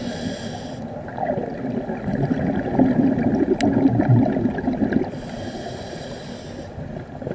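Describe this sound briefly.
A scuba diver breathing through a regulator underwater.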